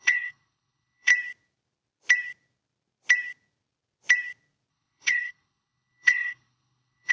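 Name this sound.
metronome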